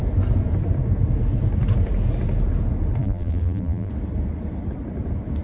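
Car cabin noise while driving slowly: a steady low engine and road rumble that eases off over the last couple of seconds as the car pulls in to park.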